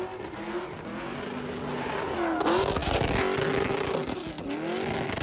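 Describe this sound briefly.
A car doing donuts: its engine revving up and down over and over as the tyres spin and squeal.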